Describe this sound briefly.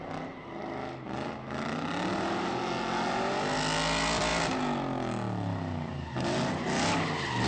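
V8 engine of an Opel Commodore drifting in circles, its revs climbing and dropping several times as it holds the slide, over the hiss and squeal of spinning tyres.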